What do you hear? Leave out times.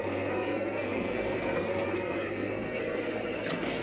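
Diesel engines running steadily: a Mahindra tractor pulling a trolley loaded with earth.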